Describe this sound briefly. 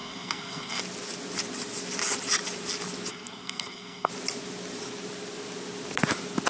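Small scattered clicks, taps and light scrapes of a small tool and gloved fingers working at the connectors inside an opened iPhone 5c.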